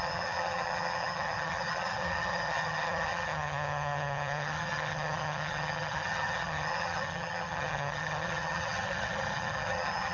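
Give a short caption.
Quadcopter drone's electric motors and propellers buzzing continuously over a steady hiss, the pitch wavering up and down as the motor speeds change.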